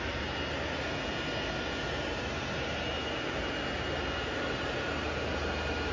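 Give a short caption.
Rack-mounted server and disk-array cooling fans, including those of an HP c7000 blade enclosure, running: a steady, fairly loud whoosh with a thin steady whine and a low hum beneath.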